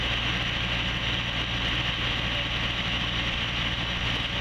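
Fire engine's diesel engine running steadily with a low hum, a steady hiss above it.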